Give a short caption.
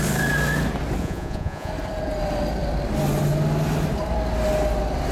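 1971 Plymouth Hemi 'Cuda's 426 Hemi V8 pulling the car along in traffic.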